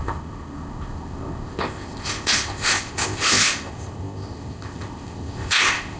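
Small hand work at a workbench: a few brief scraping, rustling sounds, the loudest about five and a half seconds in, over a low room hum.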